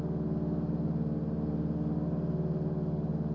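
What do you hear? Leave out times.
Floatplane's engine and propeller at takeoff power, a loud steady drone.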